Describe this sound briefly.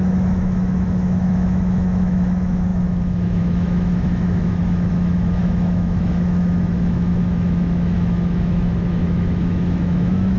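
Onboard recording of a brushless electric motor (2212 1400KV) spinning an 8x6 APC propeller in flight, a steady motor-and-prop drone with wind noise rushing over the microphone.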